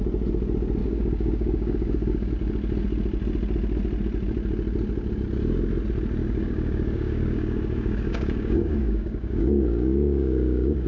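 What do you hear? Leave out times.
Motorcycle engine under way with a low wind rumble.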